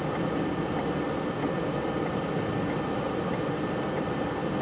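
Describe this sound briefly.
Steady noise inside a car cabin: the engine and heater-defroster fan running, with no change in level.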